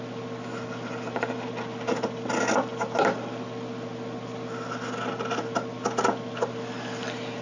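Fabric shears snipping through the corner of a quilt's minky backing, a series of short crisp cuts as the blades close, the loudest about three seconds in.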